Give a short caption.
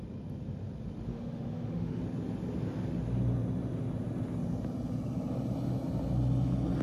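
Four-wheel-drive vehicle's engine running, growing gradually louder.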